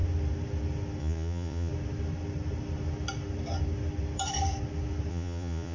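A metal spoon clinking on a nonstick frying pan while minced pork is scraped out of it: a faint clink past halfway, then a louder, ringing one about a second later. A steady low hum runs underneath.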